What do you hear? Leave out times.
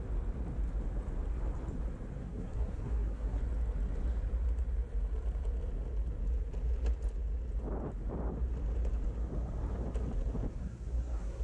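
Steady low rumble of wind on the microphone and the Backfire Ranger X2 electric all-terrain skateboard's wheels rolling at speed, with a faint steady hum.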